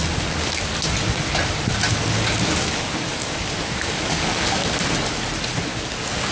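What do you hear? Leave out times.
Steady rain falling on hard ground and kennel surfaces, with a few sharp taps and clicks scattered through.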